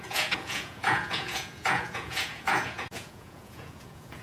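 An irregular run of clunks and knocks, about two a second, stopping about three seconds in.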